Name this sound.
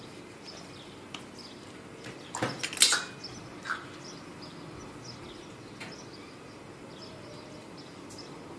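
room noise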